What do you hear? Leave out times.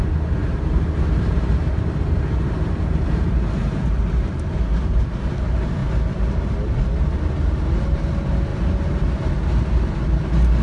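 Car engine and road noise heard from inside the cabin while driving at speed: a steady low rumble, with the engine note shifting a little now and then.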